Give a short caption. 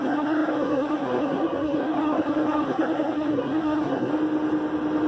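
Tractor engine running steadily under load, driving a New Holland 488 haybine mower-conditioner while cutting hay.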